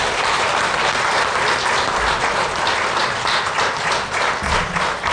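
Audience applause in a theatre hall: many hands clapping steadily, starting suddenly as an award winner is announced.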